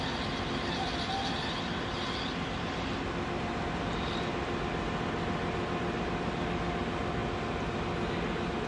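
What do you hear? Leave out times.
Metal lathe running steadily with its chuck spinning, turning down a small brass fitting: an even machine hum.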